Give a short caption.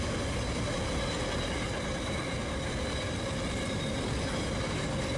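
Steel wheels of a long rake of mineral sands container wagons rolling past at a steady pace, with a continuous rumble and a steady high wheel squeal.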